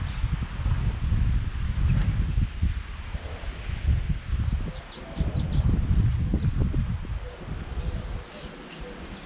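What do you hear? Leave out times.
Wind buffeting an action camera's microphone in irregular gusts.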